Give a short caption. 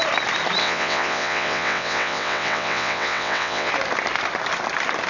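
Concert audience applauding, a dense steady clapping.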